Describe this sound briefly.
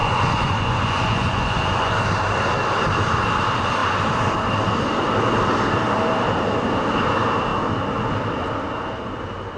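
Airbus A320-family airliner on final approach, its jet engines giving a steady whine with a high tone and a lower tone held over a wide rush.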